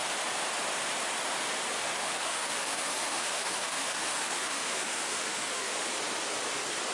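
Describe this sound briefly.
Whitewater churning out of a dam's underwater outlet gate and forming a rapid: a steady, loud rush of water.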